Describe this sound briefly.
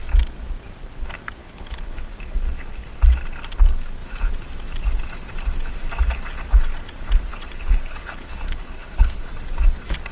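Footsteps on loose rocky, gravelly ground while walking uphill, heard through a body-worn action camera.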